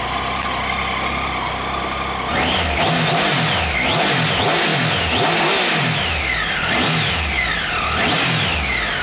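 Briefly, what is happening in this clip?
A 2015 Triumph Tiger 800 XCx's inline three-cylinder engine idling steadily.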